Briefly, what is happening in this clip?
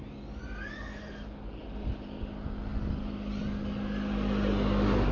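FPV racing quadcopter flying past, its motors and propellers whining with the pitch rising and falling as the throttle changes.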